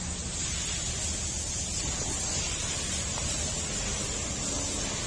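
Water spraying from a garden hose onto a wet concrete floor: a steady hiss.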